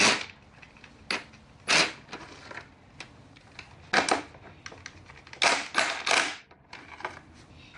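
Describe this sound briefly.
Plastic cover of a Craftsman pancake air compressor being handled and fitted onto the unit: irregular sharp clicks and knocks.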